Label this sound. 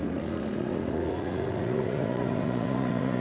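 scooter engine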